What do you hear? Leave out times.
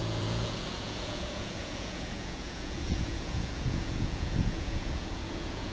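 Road traffic.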